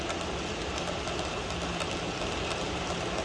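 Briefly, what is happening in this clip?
HO scale model train running on the layout track, a steady rolling noise of wheels on rail with a low hum that comes and goes.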